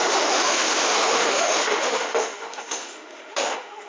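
Stacked plastic crates of glass bottles toppling out of a van onto pavement: a loud crash of smashing glass and clattering crates lasting about two seconds, tailing off into scattered clinks, with one more sharp clatter near the end.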